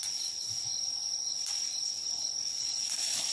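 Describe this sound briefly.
A steady high-pitched insect chorus, with scattered brief rustles and knocks as a young elephant tosses and drags a long garden water pipe through dry grass.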